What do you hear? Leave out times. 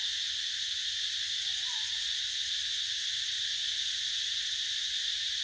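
Steady, high-pitched drone of a forest insect chorus.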